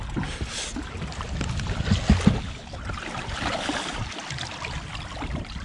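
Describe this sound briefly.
Wind buffeting the microphone and choppy lake water splashing against a boat, with a few sharp thumps.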